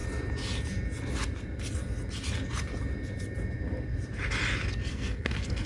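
Pages of a sticker book being turned and smoothed flat by hand: faint paper rustles and light rubs, with a louder rustle about four seconds in and another right at the end.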